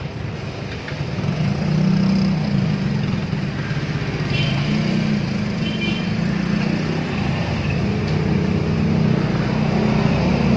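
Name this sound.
engine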